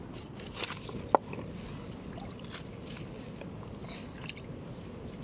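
Shallow river water lapping and sloshing softly as a wooden board and a hand are dipped at the water's edge, over a steady low background. One sharp knock comes about a second in, with a few small clicks around it.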